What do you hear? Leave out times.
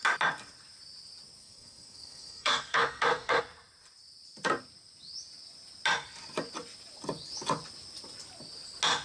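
Wooden mallet striking a chisel as a mortise is cut into a timber beam: sharp knocks in quick runs of three or four, with pauses between runs. A steady high drone of insects runs underneath.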